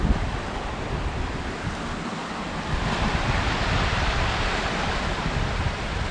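Wind buffeting the camera microphone in irregular low gusts, over a steady rushing hiss that grows louder a little past halfway.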